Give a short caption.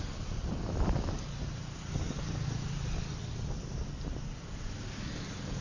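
Road traffic: a steady low rumble of passing vehicles.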